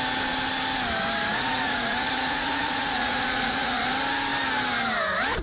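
FPV cinewhoop drone (GEPRC Cinelog 35) motors and ducted propellers whining loudly at a steady pitch that wavers slightly with throttle, heard from the onboard camera. Near the end the pitch dips and jumps, then the motors cut off suddenly.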